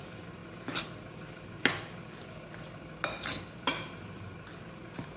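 Metal spoon stirring spiced chicken pieces in a glass bowl, knocking against the glass in about seven irregular clinks, the loudest about halfway through.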